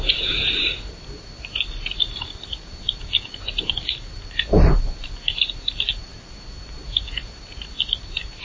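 Computer keyboard typing in quick runs of short key clicks, with one louder thump about four and a half seconds in.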